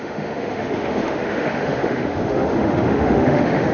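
Surf washing over a shallow reef at the shore: a steady rush of water that swells gradually louder.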